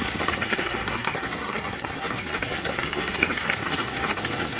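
Tomato and egg sauce of fish sarciado simmering in a stainless steel pan, bubbling with many small pops, while a wooden spoon stirs through it.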